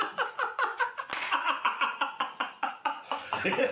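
A man laughing hard: a long, rhythmic run of quick 'ha-ha' pulses, several a second.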